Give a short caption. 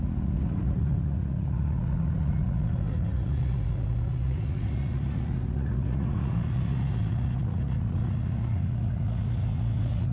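Off-road vehicle engine running under way, its pitch rising and falling with the throttle.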